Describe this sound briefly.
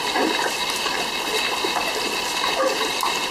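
Schnauzer puppies and an adult schnauzer lapping and eating soft, wet food from a plate: faint, irregular slurps and smacks.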